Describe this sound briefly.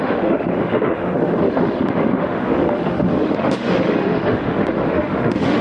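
Fireworks going off all over a city.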